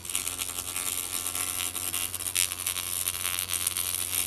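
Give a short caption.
A 200 W laser cleaning machine ablating paint from wood.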